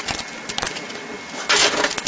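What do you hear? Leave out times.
Small clicks and crinkling of thin plastic film as the chip-on-film driver strips peeled from a laptop LCD panel are handled in the fingers.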